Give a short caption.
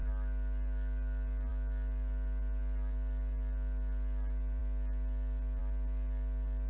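Steady low electrical hum with several steady overtones, unchanging in pitch and level.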